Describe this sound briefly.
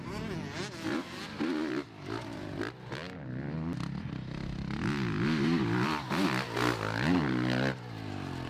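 Motocross bike engines revving hard, their pitch rising and falling over and over as the throttle is opened and closed through the turns and jumps.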